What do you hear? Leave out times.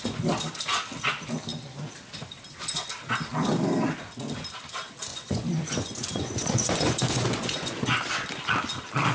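A puppy growling in play: a long run of short, irregular growls and grunts.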